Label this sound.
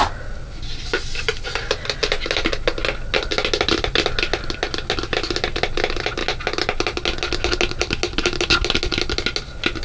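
fingernails on box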